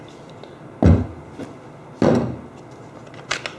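Cordless drill battery packs and drill bodies handled on a workbench: a click as a DeWalt 20V battery comes off a drill, then two hard knocks about a second apart and a fainter tap near the end as drills and batteries are set down.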